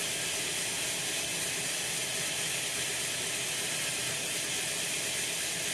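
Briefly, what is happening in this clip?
Sawmill band saw cutting through a teak log, a loud steady mix of running blade and machine noise.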